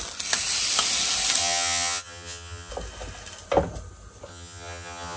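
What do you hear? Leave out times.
Latch of a Russell Hobbs electric waffle maker clicks open.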